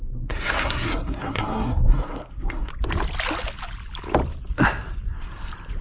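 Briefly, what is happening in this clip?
A hooked fish splashing at the surface beside a kayak and being scooped into a landing net, with water sloshing and irregular knocks of the net and gear against the kayak's hull.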